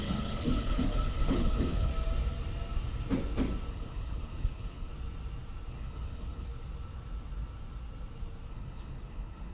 At the station platform, Train arrives and leaves